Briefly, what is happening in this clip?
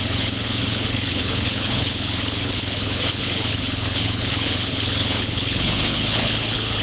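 ATV engine running steadily under riding, with a constant hiss of wind and trail noise.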